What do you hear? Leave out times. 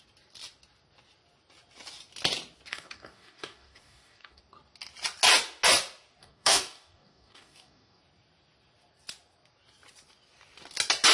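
Packaging being handled and torn: scattered clicks and rustles.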